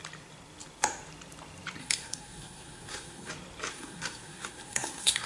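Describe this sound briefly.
Close-miked chewing and wet mouth sounds of a person eating soft macaroni with mince and a fresh cucumber-and-tomato salad, with scattered short clicks and smacks.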